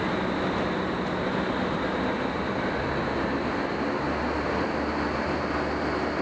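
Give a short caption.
Vertical wind tunnel running: the steady rush of high-speed air and the drone of its big fans, with a few constant tones riding on the noise.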